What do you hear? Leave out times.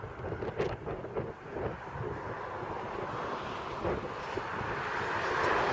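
Strong wind buffeting the microphone in gusts, over a Class 56 diesel locomotive's 16-cylinder Ruston engine working under power with a train of empty scrap wagons.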